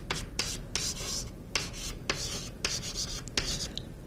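Chalk writing on a blackboard: a faint, irregular run of short scratches and taps as the chalk strokes out letters.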